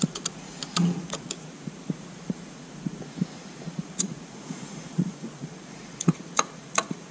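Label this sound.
screwdriver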